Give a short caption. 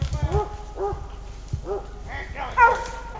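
Squirrel dog barking in short, repeated bunches at a tree where it has treed a squirrel.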